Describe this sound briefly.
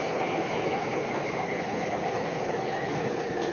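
Tokyu 8500-series electric train heard from inside a passenger car, slowing down.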